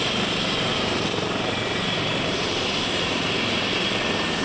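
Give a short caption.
Eurocopter EC135T3 helicopter running on the ground with its main rotor turning: a steady rotor and turbine noise with a held whine.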